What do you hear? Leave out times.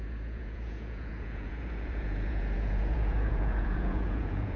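A vehicle passing by.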